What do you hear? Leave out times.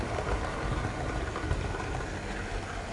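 HO-scale model train rolling along its track, heard from a camera riding on the train: a steady rumble of wheels and electric motor with occasional light clicks.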